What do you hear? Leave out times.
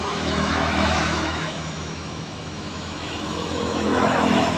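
Motor traffic passing out of view.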